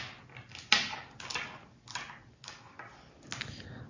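Small tumbled crystal stones being set down one at a time on a wooden table, each one a sharp click. There are about six clicks, roughly every half second to second.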